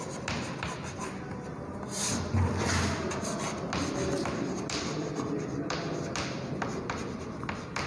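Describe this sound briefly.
Chalk writing on a chalkboard: a quick run of sharp taps and short scratchy strokes as letters are written.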